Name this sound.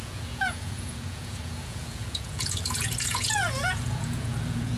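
monkey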